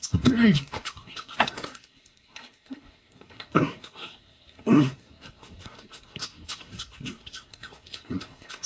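Close-miked eating: chewing and lip smacking on grilled skewered meat, a run of small wet clicks and crunches, with a few short wordless vocal sounds from the eaters.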